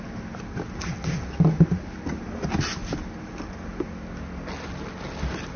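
Cardboard box and plastic-wrapped parts being handled: irregular rustling, crinkling and knocks, the loudest knock about one and a half seconds in, over a steady low hum.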